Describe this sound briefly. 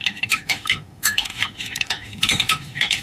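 Metal spoon stirring liquid in a glass Pyrex measuring cup, clinking rapidly and irregularly against the glass wall with a short ring on each tap, with two brief breaks. The liquid is oak gallnut tanning extract being mixed into water.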